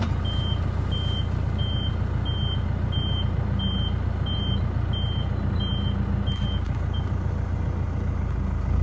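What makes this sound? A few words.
reversing alarm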